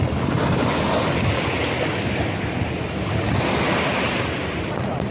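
Small waves of a calm sea washing in the shallows, a steady wash of water noise, with some wind on the microphone. Two brief clicks sound about five seconds in.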